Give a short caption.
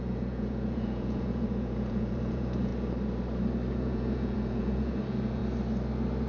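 TYM T264 compact tractor's diesel engine running steadily while it powers the rear backhoe digging out a stump.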